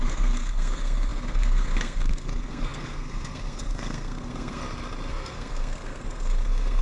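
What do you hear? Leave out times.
KTM dirt bike engine running under throttle, heard from the bike itself, over a heavy low rumble of wind and vibration on the camera and a few sharp knocks from the rough trail.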